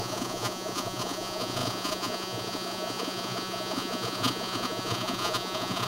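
Espresso machine steam wand running with its tip sunk deep in milk in a stainless steel pitcher, a steady hiss as the milk heats.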